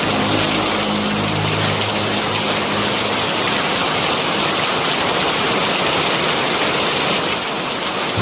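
Steady rain falling, an even hiss. A low droning tone sits under it, fading after the first few seconds and coming in again near the end.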